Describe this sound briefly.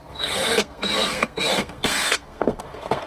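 Cordless drill running in several short bursts against a wooden frame, with a whine that rises and falls as the trigger is squeezed and released.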